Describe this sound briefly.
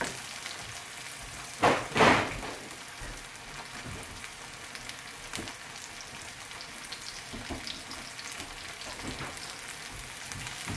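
Diced onions sizzling in hot oil in a frying pan, softening.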